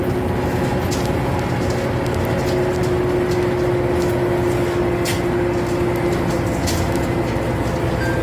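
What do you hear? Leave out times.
Inside a Renault Citybus 12M city bus under way: the steady drone of its diesel engine and drivetrain.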